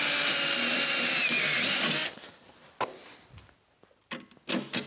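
Cordless drill running under load, drilling into the metal of a snowmobile running-board bracket for about two and a half seconds, with a slight dip in pitch near the end. It is followed by a few light clicks and taps.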